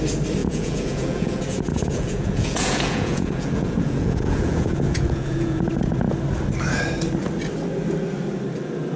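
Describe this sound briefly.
Steady low mechanical hum with scattered metallic clicks and knocks and a couple of short scrapes, as the exhaust manifold flange faces are cleaned before new gaskets are fitted.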